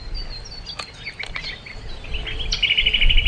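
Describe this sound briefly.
Small metallic clicks and taps as a wire clamp is fitted and tightened on a steel star picket holding high-tensile fence wire.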